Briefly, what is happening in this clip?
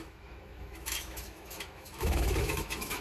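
Budgerigars flapping their wings in about five short bursts as they fly in and land on the perches and cage top, with light clicks between the bursts.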